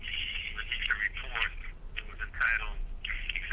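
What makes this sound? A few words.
voice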